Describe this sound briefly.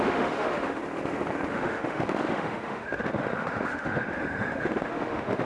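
Go-kart engine running under load as the kart laps a track, heard from an onboard camera.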